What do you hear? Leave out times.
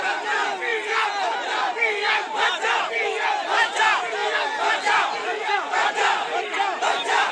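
A large crowd of men shouting and yelling together at close range, loud and continuous, with frequent sharp knocks mixed in among the voices.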